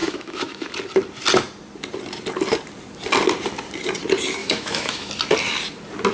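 Rigid plastic toy packaging being opened by hand: the clear cylinder and its plastic cage insert rustle, crackle and clack irregularly as the insert is slid out.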